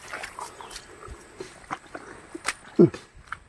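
A dog gives a single short, low bark about two and a half seconds in, falling in pitch. Under it are the scattered soft clicks of footsteps on a wet, muddy path.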